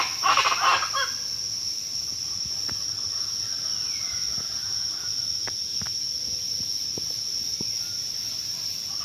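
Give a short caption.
Chachalacas (guacharacas) calling in loud bursts of rapid, repeated notes.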